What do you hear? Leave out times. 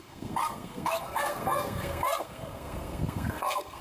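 A dog barking repeatedly: about a dozen short, sharp barks in quick runs of two to four, with brief pauses between the runs.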